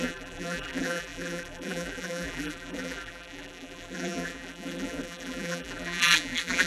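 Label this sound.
motorcycle engine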